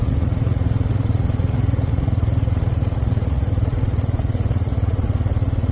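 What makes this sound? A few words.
vehicle engine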